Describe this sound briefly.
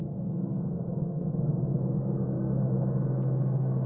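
Large gong played with soft mallets in a continuous roll. It builds into a sustained, deep wash that slowly swells louder and brighter.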